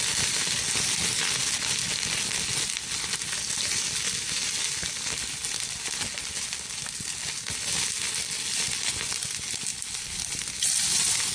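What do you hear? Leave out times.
A red-hot metal ball sizzling and crackling against melting plastic toy aircraft: a steady high hiss starting suddenly.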